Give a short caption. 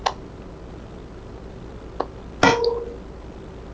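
Tarot cards being handled and laid down: about seven sharp, irregular clicks and taps of the cards.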